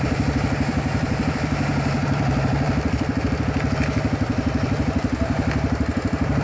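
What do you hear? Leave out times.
Diesel engine of a three-wheeled Bell feller buncher running steadily as the machine works, a low, evenly pulsing rumble.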